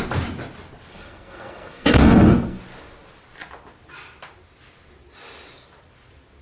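An interior door slams shut about two seconds in. A shorter, quieter noise comes at the start, and a few faint ticks follow.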